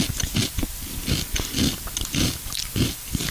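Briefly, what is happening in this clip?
Close-miked chewing of Yegam baked potato chips: a run of irregular, crisp crunches.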